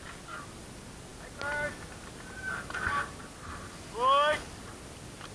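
Bystanders shouting beside the trail: a short call about one and a half seconds in, some fainter voices, then one loud shout rising in pitch about four seconds in.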